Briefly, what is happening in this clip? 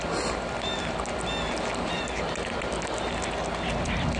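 Two cats chewing raw turkey giblets close to the microphone, with a steady run of small wet clicks and smacks from their bites.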